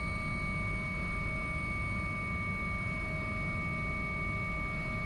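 AW139 helicopter at take-off power in the climb-out: a steady low rotor and engine rumble with several steady high whining tones above it.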